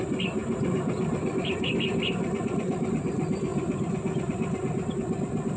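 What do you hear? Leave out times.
A small engine running steadily at idle with a rapid, even pulse. Short high chirps come in groups of two to four, and a faint steady high whine runs underneath.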